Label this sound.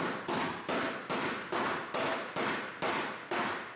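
hammer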